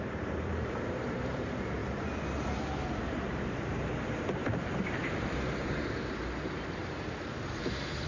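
Street traffic: car engines running with a steady low hum under an even wash of road noise.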